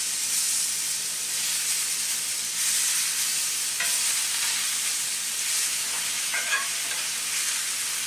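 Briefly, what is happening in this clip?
New York strip steaks sizzling in a hot pan with collard greens, a steady frying hiss.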